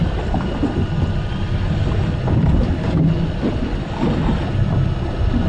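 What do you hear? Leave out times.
Fishing boat at sea: steady wind and water noise with a few knocks on the hull or deck.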